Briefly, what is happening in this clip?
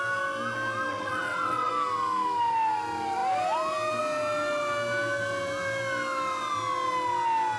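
Several fire engine sirens sounding at once as the trucks pass slowly.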